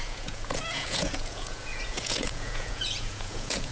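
A filleting knife scraping and crunching along a barramundi's rib bones in about four short, sharp strokes, over a steady low rumble.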